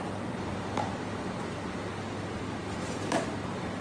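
About four short, sharp knocks over a steady faint hiss of room noise, the loudest near the end.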